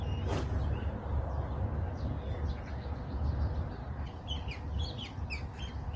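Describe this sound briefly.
A small songbird chirping.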